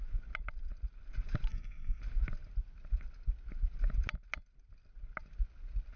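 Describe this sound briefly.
Mountain bike descending a dirt trail at speed: wind buffeting the microphone in a steady low rumble.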